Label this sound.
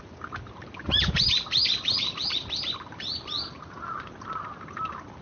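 bulbul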